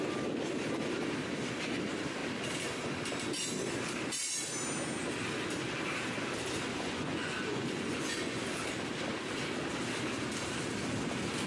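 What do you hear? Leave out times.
Freight train cars rolling steadily past, wheels clacking over rail joints.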